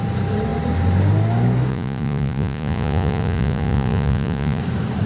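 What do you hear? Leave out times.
Road vehicle running.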